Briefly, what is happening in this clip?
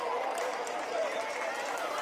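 Many overlapping voices of players and spectators calling and shouting around a football pitch, steady throughout and too far off to make out words.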